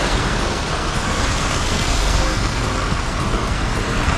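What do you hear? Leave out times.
Heavy trucks driving past close by on a wet road: a low diesel engine rumble with a hiss of tyres on the wet surface.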